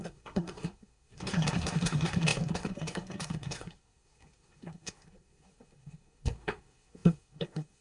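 Industrial sewing machine stitching denim: a couple of short bursts, then a steady run of rapid stitches lasting about two and a half seconds, sewing double-row topstitching on a jeans pocket. A few separate sharp clicks and knocks follow in the second half.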